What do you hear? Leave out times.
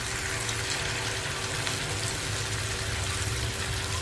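Ote-ote vegetable fritters sizzling steadily as they deep-fry in hot oil, while more spoonfuls of batter go into the pan. A faint steady hum runs underneath.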